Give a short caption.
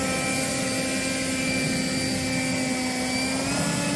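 Kobalt 40V cordless leaf blower running at full blast, blowing water off a car's paintwork, with a steady motor whine.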